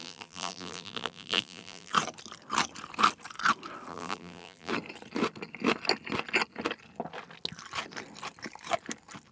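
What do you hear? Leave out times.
Close-miked crunching and chewing of a fried chicken wing coated in spicy cheese seasoning powder.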